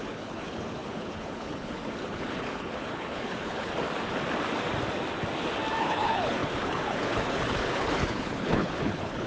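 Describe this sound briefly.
Rushing river rapids, a steady loud wash of whitewater.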